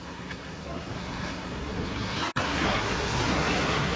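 Ocean surf washing and breaking on a sandy beach, with wind on the microphone. A brief dropout a little under two and a half seconds in, after which the surf is louder.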